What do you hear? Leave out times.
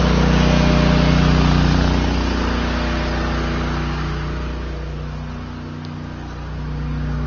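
Honda-powered PWHG 6901 portable generator engine running steadily on natural gas while carrying the load of a whole house.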